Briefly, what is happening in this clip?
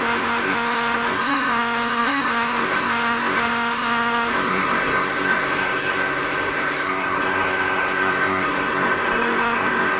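An engine idling steadily: an even, unchanging hum with a constant high whine above it.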